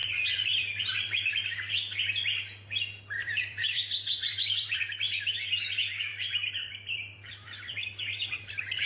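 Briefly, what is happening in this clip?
Caged red-whiskered bulbuls singing without a break, a rapid run of chirping phrases.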